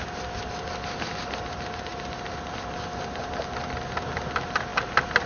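A steady engine-like mechanical hum with a thin steady tone over it, and a few light clicks near the end.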